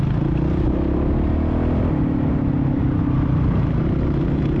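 Honda CRF450RL's single-cylinder engine running steadily under way on a gravel road, its pitch shifting slightly with the throttle.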